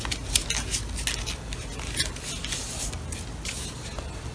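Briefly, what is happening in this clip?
A sheet of origami paper being folded and creased by hand: faint rustling and crinkling, with a few sharper crackles as the folds are pressed down.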